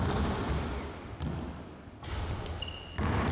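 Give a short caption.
Basketballs bouncing on a hardwood gym floor: irregular sharp thuds, each ringing out in the big hall.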